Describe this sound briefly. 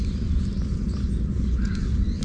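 A bird calling.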